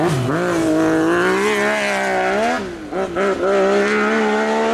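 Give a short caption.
Kartcross buggies' high-revving engines driven hard along a stage, the pitch climbing and dropping with throttle and gear changes. There are two passages.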